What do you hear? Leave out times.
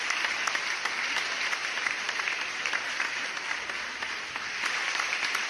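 Crowd applauding, many hands clapping steadily.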